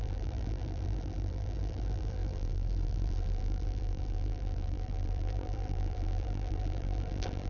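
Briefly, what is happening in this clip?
C8 Corvette's V8 engine idling steadily.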